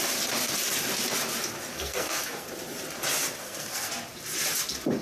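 Rustling and swishing of a fabric door-seal sheet being handled and pressed against a glass balcony door, in several short scrapes.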